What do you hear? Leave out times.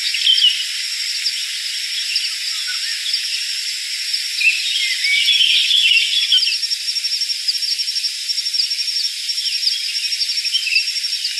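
Outdoor ambience: birds give short, scattered chirps over a steady, high-pitched insect drone.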